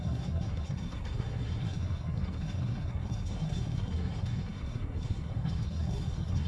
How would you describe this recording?
...a conveyor belt that brings material from the nearby coast to industrial sites all along the road to the Mureung Valley...